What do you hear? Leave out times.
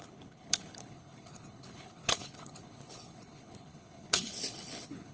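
Sharp single strikes on wood, like chopping, at an uneven pace.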